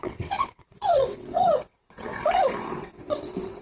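A Dalmatian puppy gives three short whining calls about a second in, each bending up and then down in pitch.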